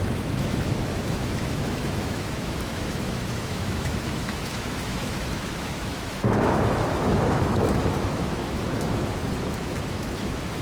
Soundscapes > Nature
Rain and thunder
This was from a storm on 4-24-25 located in the midwest of the USA.
Rain, Thunder, Thunderstorm, Weather, Wind